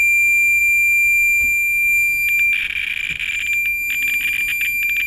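Thermo RadEye B20 radiation survey meter sounding a steady, unbroken high-pitched alarm tone. The meter is in overload, swamped by the intense radium-226 source of a 1950s Pyrotronics F3 smoke detector. From about two and a half seconds in, a crackling, rustling noise runs over the tone.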